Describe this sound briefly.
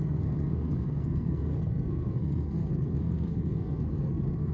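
Steady loud cabin rumble of a Boeing 737-800 climbing out after takeoff: its CFM56-7B turbofans and the airflow over the fuselage, heard from a window seat over the wing.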